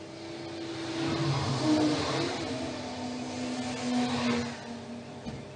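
A motor vehicle passing by, swelling up and fading away over about five seconds, its engine tone dropping in pitch as it goes.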